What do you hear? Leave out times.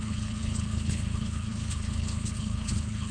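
Captain 280 4WD mini tractor's engine running steadily under load as it pulls a 30-blade rotavator through the soil, with scattered light ticks. It grows gradually fainter as the tractor moves away.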